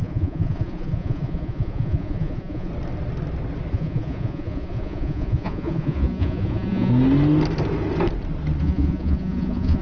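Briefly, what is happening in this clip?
DKW 3=6's three-cylinder two-stroke engine, heard from inside the cabin while driving.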